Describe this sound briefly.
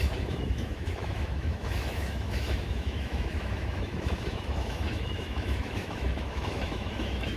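Freight train wagons rolling steadily past on the rails: a continuous heavy low rumble with occasional sharp clacks of wheels over rail joints.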